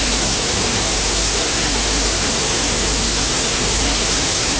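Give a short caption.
Steady hiss with a low hum underneath, unchanging throughout, with no distinct sound events.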